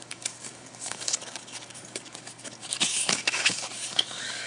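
Product packaging being handled and pulled out by hand: rustling, crinkling and small clicks, busier in the last couple of seconds.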